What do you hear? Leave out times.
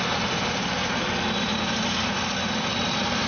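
Claas Jaguar 970 forage harvester's MAN V8 engine running under load while it chops maize, a loud steady mechanical noise with a held whine.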